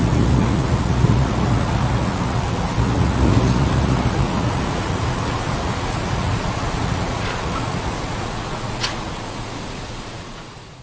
The sound of a distant thunderstorm. Please write in the comments where you used this sound. Thanks!